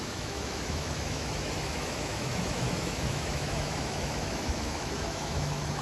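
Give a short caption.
Steady rushing of water from a garden stream and waterfall, an even hiss with no break.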